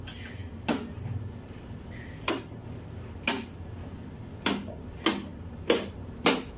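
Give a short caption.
Wall-mounted light switches, a master switch and three-way switches, being clicked on and off one after another: about eighteen sharp clicks at an uneven pace, over a faint low steady hum.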